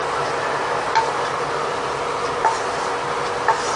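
Wooden spatula knocking against the rim of a metal cooking pan four times, each tap leaving a brief ringing note, as thick cooked cornflour halwa is scraped out of the pan. A steady low hiss underneath.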